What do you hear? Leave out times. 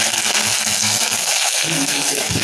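Urad dal vada batter deep-frying in hot oil.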